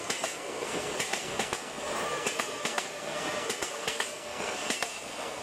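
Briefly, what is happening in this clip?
E217-series electric train pulling away and gathering speed.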